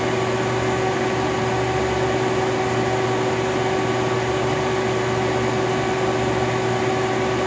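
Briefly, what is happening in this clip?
Robinair A/C recovery and recharge machine's built-in vacuum pump running, a steady, unchanging hum with one strong constant tone, as it evacuates a car's air-conditioning system before the leak test and refrigerant charge.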